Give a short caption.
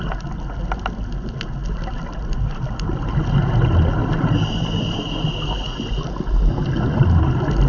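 Scuba diver breathing through a regulator underwater.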